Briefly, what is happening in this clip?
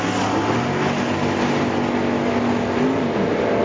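Two drag-racing cars, one a big-block AMX, launching at full throttle and running down the strip.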